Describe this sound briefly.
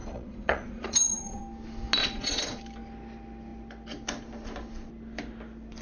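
Small metal parts clicking and clinking as a dial test indicator and its holder are fitted to a milling machine spindle and adjusted.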